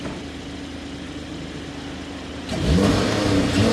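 Mercedes-AMG E53's turbocharged straight-six engine: a quiet low steady hum, then a sharp rev about three seconds in, with the engine note climbing and holding at a higher speed.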